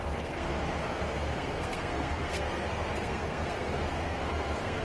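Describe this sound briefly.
Steady in-flight cockpit noise of a Boeing 777-300ER: rushing airflow over the flight deck with a deep rumble underneath.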